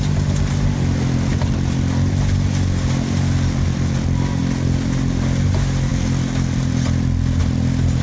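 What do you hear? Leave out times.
Engines of two paddle-wheel aquatic weed-cutting boats running steadily, with the paddle wheels churning through water and weed.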